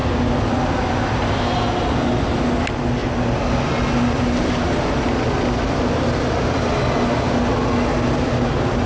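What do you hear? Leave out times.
Steady low rumble and hiss of background noise, broken by a handful of sharp clicks.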